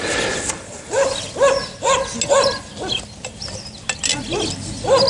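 A dog barking in a run of short, high yaps, about two a second, with a pause near the middle. A few light clicks fall in between.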